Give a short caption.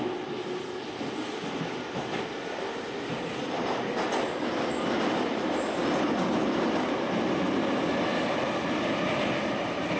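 Running noise inside a JR East E231 series 800 commuter train travelling through a subway tunnel: a loud, steady rumble of wheels on rail.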